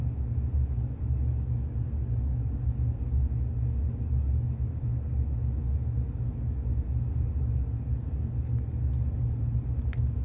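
A steady low rumble from a stove with a covered pot of blended tomato, pepper and onion cooking in hot oil on it. Two faint clicks come near the end.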